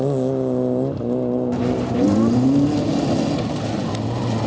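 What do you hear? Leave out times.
Competition cars' engines revving hard and dropping back again and again as they accelerate and brake between slalom gates. The pitch climbs and falls with each gate.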